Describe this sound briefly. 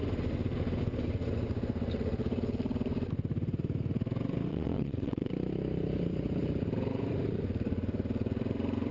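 ATV (quad) engine running as it rides a rough dirt trail, its pitch rising and falling with the throttle.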